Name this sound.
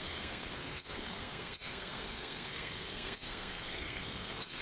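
bird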